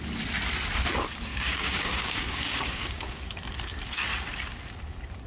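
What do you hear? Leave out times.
Leafy cut roselle hibiscus stalks rustling and scraping as they are dragged over wood-chip mulch, with several sharp cracks and clicks of stems along the way.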